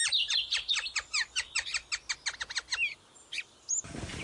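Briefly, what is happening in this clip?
Small birds singing and chirping in rapid high trills and chirp series.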